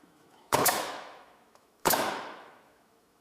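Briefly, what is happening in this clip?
Pneumatic coil roofing nailer driving nails through an asphalt shingle into the roof deck.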